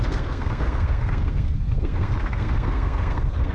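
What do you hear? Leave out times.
Wind rumbling over a GoPro action camera's microphone during a mountain-bike descent, mixed with the hiss and clatter of tyres and bike over a rough trail.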